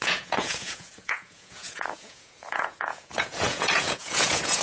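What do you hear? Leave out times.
Rummaging through a croquet bag.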